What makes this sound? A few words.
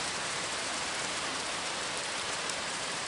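rain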